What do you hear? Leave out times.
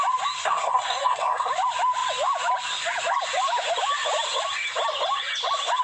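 A dense chorus of many short overlapping animal calls, each a quick swoop down and back up in pitch, over a steady high tone.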